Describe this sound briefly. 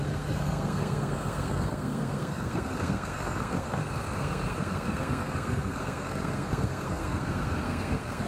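John Deere tractor diesel engine running steadily under load while pulling a mounted plough through stubble, its drone rising and easing a little.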